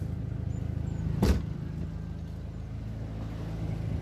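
A car engine idling steadily, with a single loud slam about one and a half seconds in, fitting a car door being shut.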